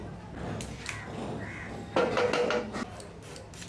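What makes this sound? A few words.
cooking utensils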